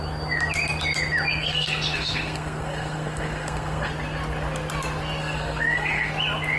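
Forest songbirds chirping and whistling in two short spells, with quick rising and falling notes, over a steady low hum; a few sharp clicks fall among the first spell.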